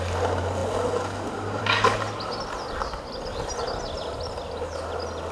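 Outdoor ambience on the camera's own microphone: a steady low hum, a single knock about one and a half seconds in, and small birds chirping rapidly in the second half.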